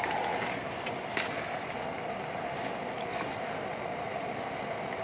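Steady rushing hiss of a portable propane heater's burner, with a few faint clicks.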